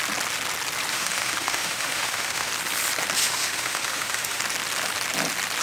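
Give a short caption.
Steady rain falling, with a few sharp clicks and knocks scattered through it as tent poles and the tent are handled.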